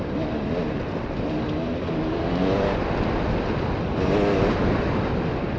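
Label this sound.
motorcycle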